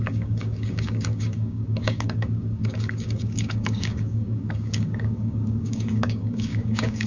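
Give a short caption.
Plastic spoon stirring white glue slime in a plastic cup as borax water is mixed in and the slime starts to form, giving many irregular light clicks over a low steady hum.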